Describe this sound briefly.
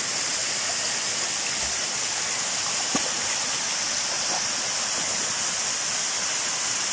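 Small waterfall pouring into a rock pool: a steady, even rush of falling water.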